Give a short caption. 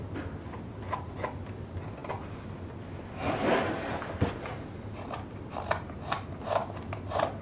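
Knife cutting into a raw birch kuksa.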